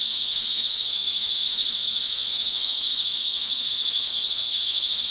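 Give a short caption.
Dense chorus of crickets trilling without a break: a steady, high-pitched shrill.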